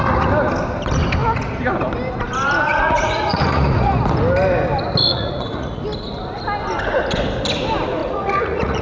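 Volleyball spiked at the net: a sharp slap of hand on ball right at the start, then another sharp hit of the ball about three and a half seconds in.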